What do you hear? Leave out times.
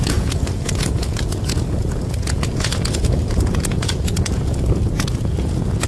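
Wood fire crackling and popping in a fireplace.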